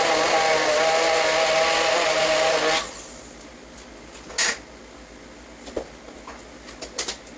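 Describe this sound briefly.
Countertop blender pulsed on and off while chopping cucumber pieces.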